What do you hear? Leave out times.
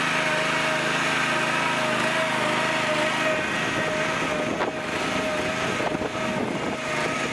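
Small engine of an EZ Mover Turbo shed mover running while it moves a shed on dollies.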